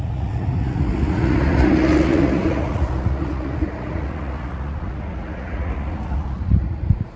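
A car passing close by, its engine and tyre noise swelling to a peak about one and a half seconds in and then fading away. Low rumbles of wind on the microphone come near the end.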